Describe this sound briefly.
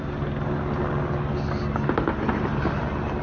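Fireworks display bursting.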